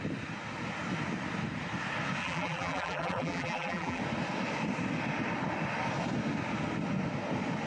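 Boeing 747-400's four jet engines at takeoff thrust as it climbs away: a steady rumble of jet noise that swells a little about one and a half seconds in.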